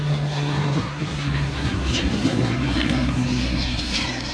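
Propeller-driven aircraft flying low past, its engine giving a steady drone that shifts slightly in pitch as it goes by.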